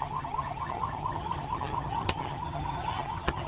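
Two sharp chops of a heavy butcher's cleaver into meat on a wooden stump block, in the second half, over a fast repeating rising chirp, about five a second, that fades after the first half.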